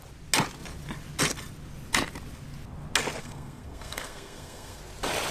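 Five chopping blows of a digging tool into red soil and clay, roughly one a second, as earth is dug out to build a clay stove. Near the end a steady rushing noise sets in.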